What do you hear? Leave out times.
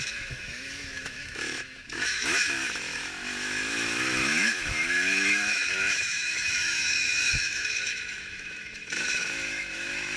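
1975 Kawasaki KX400 two-stroke single-cylinder engine revving up and falling off again and again as the dirt bike is ridden hard over a motocross track. A steady rush of wind and scattered low knocks run under it.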